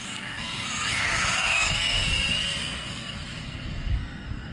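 Electric motors and geared drivetrains of two 4WD RC buggies, a Team Associated Reflex 14B and a WLToys A959B, whining at full throttle off a race start. The high whine climbs in pitch as they accelerate, swells to its loudest about two seconds in, then fades.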